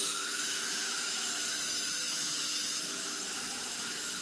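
CNC router spindle cutting the wood panel with its third tool: a loud, steady high hiss that starts abruptly and cuts off after about four and a half seconds.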